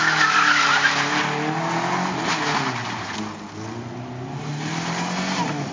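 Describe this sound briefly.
Subaru Impreza rally car's flat-four engine revving hard on a gravel stage.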